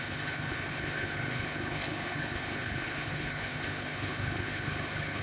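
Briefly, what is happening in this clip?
Air compressor motor running with a steady, unbroken drone.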